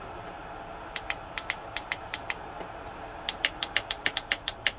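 Plastic push-buttons on the control panel of an ICE COOREL K9 laptop cooling pad being pressed in quick succession. Two runs of sharp clicks come at about five a second, and the buttons are kind of loud. A faint steady fan whir lies underneath.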